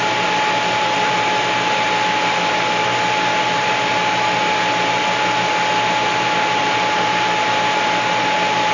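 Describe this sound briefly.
Stainless steel TIG welding arc running steadily at a set current without pulsing: an even hiss with one constant high-pitched tone through it.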